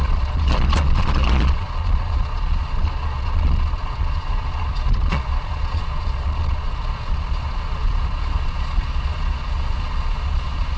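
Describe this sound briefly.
Classic Fiat 500's air-cooled two-cylinder engine running steadily while the car is driven, with road noise.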